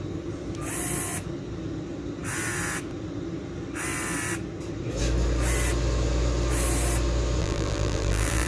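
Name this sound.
electric motor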